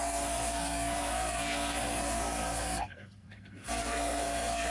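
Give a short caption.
A small electric motor running steadily in two spells, switched on and off by hand.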